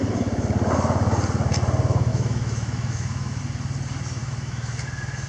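Low, pulsing engine drone of an unseen motor vehicle passing by. It swells to its loudest about one and a half seconds in and then slowly fades.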